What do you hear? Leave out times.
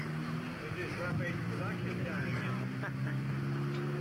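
A vintage motorcycle engine running with a steady note.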